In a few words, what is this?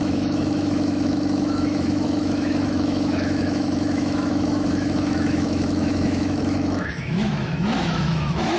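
motorcycle engine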